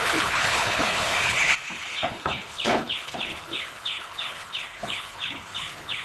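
A bird chirping in a fast, even series of short, falling chirps, about three a second. Under it are the soft scraping and a few knocks of a wooden spatula stirring a thick coconut mixture in a kadai.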